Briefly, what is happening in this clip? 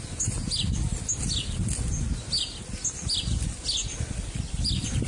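Goats bleating, about four separate bleats spread through the stretch, over a low rumble.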